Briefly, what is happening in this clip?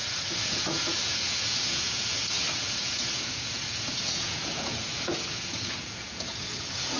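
Chopped pechay (bok choy) stems sizzling steadily as they sauté in a hot pan.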